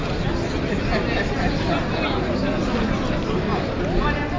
Louvain La Neuve, Place Rabelais
At night, bars and restaurants, laid back atmosphere.
Ottignies-Louvain-la-Neuve, Belgium, 25 May 2011